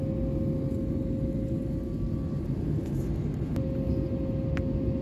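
Jet airliner cabin noise in flight: a loud, steady roar of engines and airflow with a steady mid-pitched engine tone, which fades in the middle and comes back. It starts abruptly.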